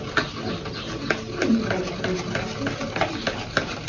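Hair dye mix being stirred in a small bowl, a run of irregular scraping clicks.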